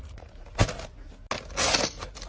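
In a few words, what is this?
handling noise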